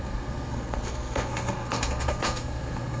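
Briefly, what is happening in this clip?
Computer keyboard being typed on: sharp key clicks in short, irregular clusters with pauses between them, over a steady low hum.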